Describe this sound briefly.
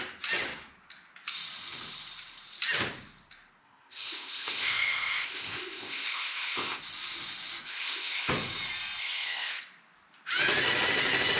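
Small electric motors of a LEGO Technic RC straddle carrier whining through their gears as it drives on its tracks and works its container spreader.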